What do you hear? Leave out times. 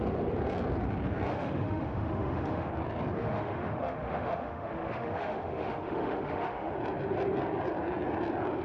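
F-16 Fighting Falcon jet engine noise, loud and continuous as the fighter flies its demonstration passes.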